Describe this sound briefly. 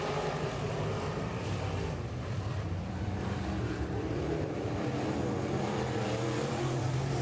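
A pack of dirt-track race cars running laps together, their engines rising and falling in pitch as they come off and into the turns.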